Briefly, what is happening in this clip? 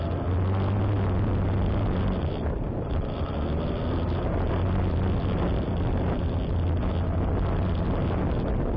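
Honda CB400 motorcycle engine running under way with rushing wind, picked up by a motorcycle dash camera's microphone. The engine note rises and falls a few times.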